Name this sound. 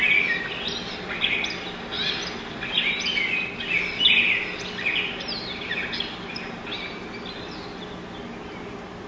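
chirping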